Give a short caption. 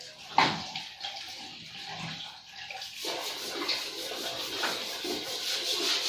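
Water running and splashing on the tiled floor of a shower stall as it is cleaned by hand.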